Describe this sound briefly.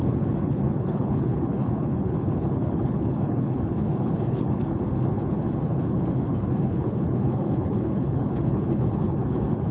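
Steady in-flight cabin noise of a Boeing 767-400: the engines and rushing airflow make an even, unchanging low rumble heard from a window seat by the wing. A few faint clicks sound over it.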